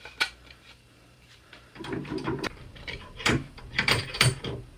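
A bent pressed-steel drawer slide rail and a wood block being handled at a bench vise: a single click, then from about two seconds in, metal rattling and several sharp knocks.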